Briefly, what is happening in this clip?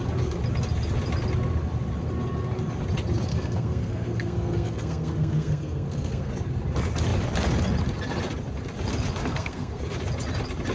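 Bus engine running and road noise heard from inside the cab while driving, the engine note rising and falling in pitch.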